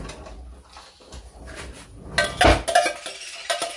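Coconut milk pouring from a tin can into a frying pan, then a spatula knocking and scraping inside the metal can: a string of metallic clinks with a loud clank about two and a half seconds in.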